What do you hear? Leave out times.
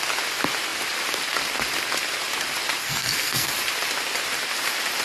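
Steady rain falling on rainforest foliage, an even hiss with scattered sharp taps of drops, a few of them louder.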